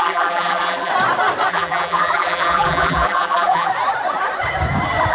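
Many people laughing and snickering together, a laugh track that cuts off abruptly near the end.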